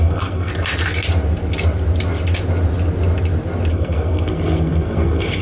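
Eggs being broken open by hand into a small dish: eggshells clicking and crackling in a scatter of small sharp clicks, thickest about a second in and again near the end, over a steady low hum.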